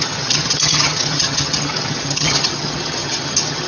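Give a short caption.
Popcorn kernels popping in hot oil in a pan under a glass lid: irregular sharp pops, coming thick in some stretches and sparse in others, over a steady hiss of frying oil.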